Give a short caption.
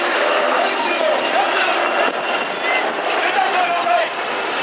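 A UH-60JA helicopter flying low overhead, its rotor and turbine noise a steady rushing sound. People's voices are mixed in.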